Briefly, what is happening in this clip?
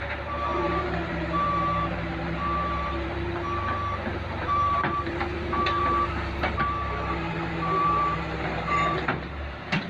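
Cat 304E mini excavator's travel alarm beeping steadily while its diesel engine runs under load as it crawls up onto a truck's loading ramps.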